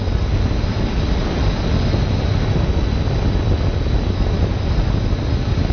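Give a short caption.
Multirotor drone hovering, heard from its own onboard camera: the steady whine of its motors and propellers over a low rumble.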